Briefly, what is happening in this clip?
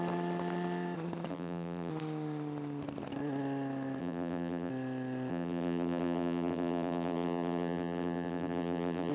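Motorcycle engine pulling up a winding mountain road. The revs climb slowly and drop at gear changes several times.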